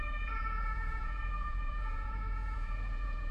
soundmap: cologne/ nrw
grossbaustelle chlodwigplatz nachmittags
project: social ambiences/ listen to the people - in & outdoor nearfield recordings